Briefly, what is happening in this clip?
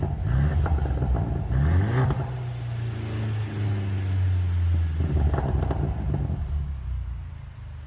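Mercedes-Benz C200 (W205) engine revving through an Armytrix valvetronic exhaust, loud.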